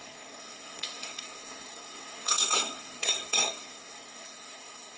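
Eating utensil clinking against a dish of bread pudding: a faint tap about a second in, then a quick cluster of about four sharp, briefly ringing clinks.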